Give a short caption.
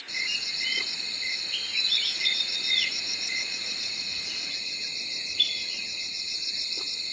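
A steady, rapidly pulsing high insect trill, like a chorus of crickets, with many short bird chirps and whistles over it. There is no deep booming.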